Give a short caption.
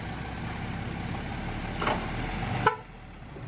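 Diesel truck engines running steadily.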